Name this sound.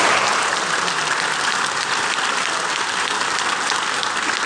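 applause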